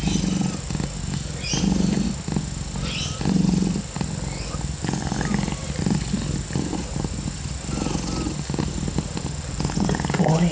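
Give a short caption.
Domestic cat purring, faint and low, swelling in slow waves with each breath while its head is scratched.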